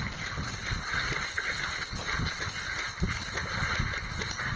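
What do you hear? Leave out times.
A wooden spoon stirring and scooping through a glass bowl of dry white sesame seeds, giving a dense, steady, gritty rustle of seeds shifting against each other and the bowl.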